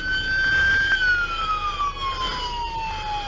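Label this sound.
police siren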